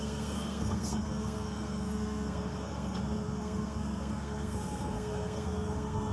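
XCMG 215C excavator's diesel engine and hydraulics running steadily under digging load, heard from inside the cab: a low drone with a steady whine over it.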